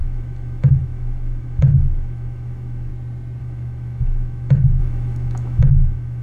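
Four sharp computer mouse clicks, two close together near the start and two more near the end, over a steady low hum.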